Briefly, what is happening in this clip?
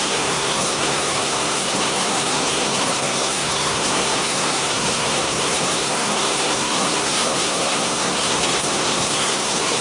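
Steady rain falling.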